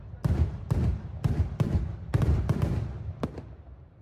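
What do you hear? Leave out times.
Daytime fireworks: aerial shells bursting overhead in a rapid series of sharp bangs, each with a rolling echo.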